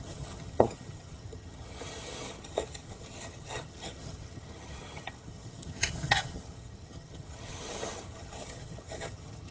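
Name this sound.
knife cutting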